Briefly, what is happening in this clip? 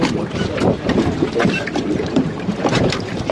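Wind and sea noise on a fishing boat offshore, with scattered knocks and clatter of gear on deck and faint voices.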